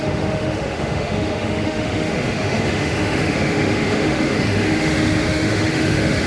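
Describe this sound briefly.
Freight train of tank cars rolling past on the track: a steady rumble of wheels on rail with a held hum over it, slowly growing louder.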